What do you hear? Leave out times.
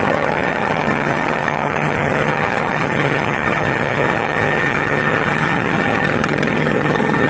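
Helicopter coming in to land close by: loud, steady rapid rotor chop with a thin high whine.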